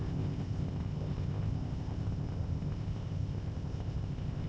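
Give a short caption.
Homebuilt quadcopter's electric motors and propellers running steadily with a loud, multi-toned whine, heard from the camera on board.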